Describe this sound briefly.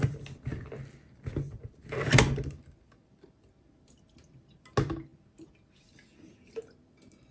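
Hands working the plastic packaging of a Magic Mixies Pixlings potion-bottle toy.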